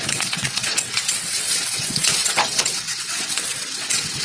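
Bicycle rolling over a rough, potholed gravel road, its tyres and frame giving a run of irregular clicks and rattles over a steady noisy rumble.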